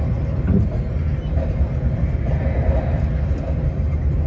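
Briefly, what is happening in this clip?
Steady low rumble of an Arlanda Express electric train running at speed, heard from inside the carriage.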